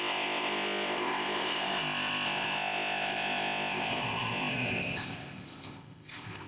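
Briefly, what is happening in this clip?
A small motor running steadily at one speed.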